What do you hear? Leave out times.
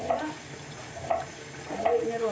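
Live string-tied crabs handled in a tub of water: water sloshing and dripping, with many short clicks of shells knocking together.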